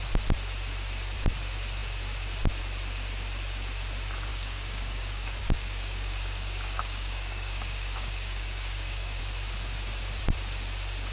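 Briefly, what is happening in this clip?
Night insects chirping in a steady, pulsing high-pitched trill, over a low steady hum.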